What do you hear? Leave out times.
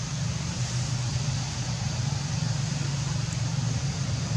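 Steady low rumble with an even hiss above it, like road traffic.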